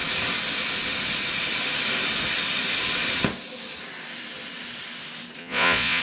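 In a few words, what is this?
plasma cutter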